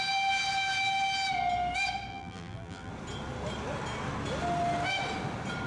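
Narrow-gauge steam locomotive's whistle blowing a long, steady blast that stops about two seconds in, then a short blast near five seconds, as the locomotive approaches at low speed with the train rumbling underneath.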